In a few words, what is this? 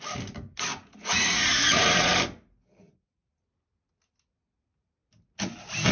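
cordless drill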